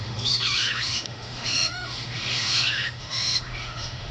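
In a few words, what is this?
parrot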